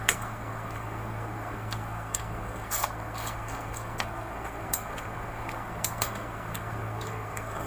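Scattered light clicks and scrapes of a metal spoon against a glass bowl, with eating sounds, while a man eats rice and fried fish, over a steady low hum. A short rising vocal sound comes near the end.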